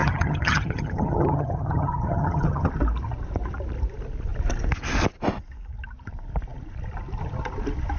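Scuba regulator exhaust bubbling and rushing past an underwater camera, a dense low rumble with gurgling. It eases about five and a half seconds in and builds again near the end. The heavy bubbling fits a free-flowing regulator, which the instructor later says the diver had.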